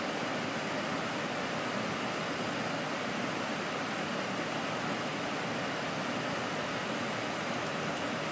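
Steady cockpit noise of an Airbus A310 in cruise flight: an even rushing hiss of airflow and air conditioning.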